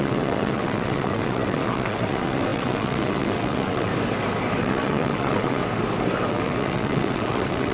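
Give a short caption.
Steady rumble of a running motor.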